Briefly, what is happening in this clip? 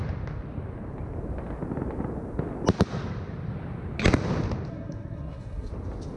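Aerial fireworks shells bursting overhead.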